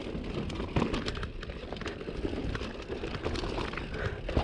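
Mountain bike riding fast down a dirt trail: tyres rolling and skidding over loam and roots, with a steady low rumble and a rattle of the bike. Sharp knocks about a second in and again near the end.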